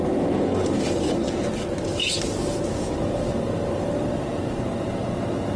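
Car driving slowly, about 30 km/h, heard from inside the cabin: a steady engine and tyre hum, with one brief click about two seconds in.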